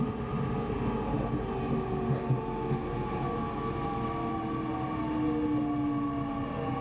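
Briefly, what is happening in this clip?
JR East E501 series electric train slowing for a station stop: the traction motors' whine falls steadily in pitch as the train decelerates, over the running noise of wheels on rail. Thin high brake squeals come in during the later part.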